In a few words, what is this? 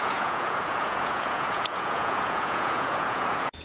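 rushing noise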